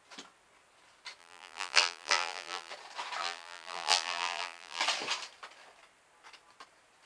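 A boy's stifled laughter: a string of short breathy bursts of giggling between about a half and five and a half seconds in, then quiet.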